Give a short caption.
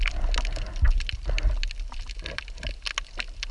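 Underwater sound heard through a diver's camera: a dense crackle of small clicks over a low water rumble.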